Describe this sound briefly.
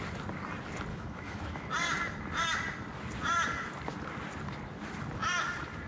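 A crow cawing repeatedly.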